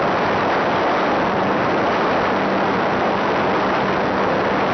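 Steady, even hiss with a faint low hum underneath, unchanging throughout: the noise track of an FPV flight recording from a model plane.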